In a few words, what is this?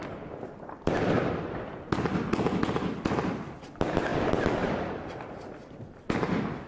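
fireworks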